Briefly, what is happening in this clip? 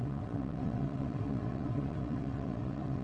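Steady low hum of a small electric motor or fan, running at an even level throughout.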